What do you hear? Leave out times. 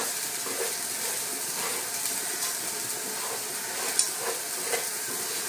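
Rice frying and browning in hot oil with whole spices, sizzling steadily. A wooden spoon stirring it makes faint scrapes and taps against the non-stick pan.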